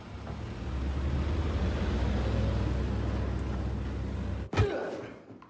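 Old military truck running: a steady low drone with a hiss over it. About four and a half seconds in it breaks off at a single sharp thump that fades quickly.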